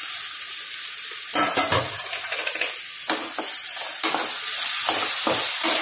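Chopped onions sizzling in hot oil in a frying pan. From about one and a half seconds in, a wooden spatula knocks and scrapes against the pan as the onions are stirred.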